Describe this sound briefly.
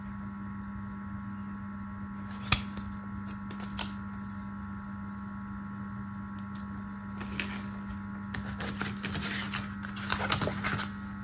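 Paper and cardboard packaging handled: a few scattered taps and rustles.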